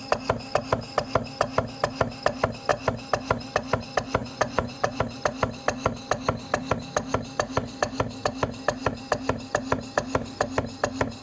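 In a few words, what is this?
beam engine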